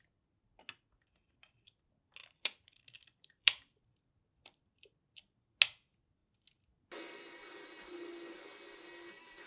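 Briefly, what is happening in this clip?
Lego Technic plastic parts being handled and snapped together by hand: sharp plastic clicks and clatter at irregular intervals.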